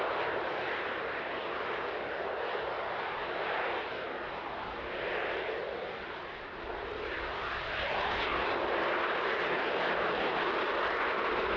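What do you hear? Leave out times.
AV-8B Harrier II's Rolls-Royce Pegasus vectored-thrust turbofan holding the jet in a hover.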